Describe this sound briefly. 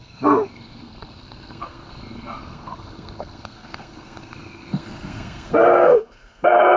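Roe deer buck barking.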